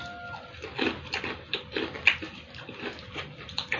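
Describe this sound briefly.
Mukbang eating sounds.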